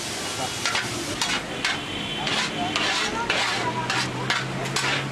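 Julienned carrots sizzling in hot oil in a large metal pot while a metal spatula stirs them, scraping the pot in a quick run of strokes, about two or three a second, starting about a second in.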